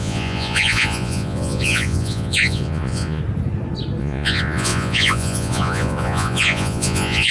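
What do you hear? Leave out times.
A flock of budgerigars chirping and chattering, short calls coming in irregular clusters, over a low steady hum.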